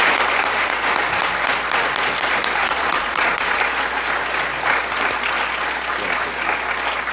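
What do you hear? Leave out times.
Congregation applauding.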